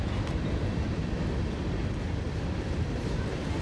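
Freight cars rolling past on the rails: a steady, loud low rumble of steel wheels on track.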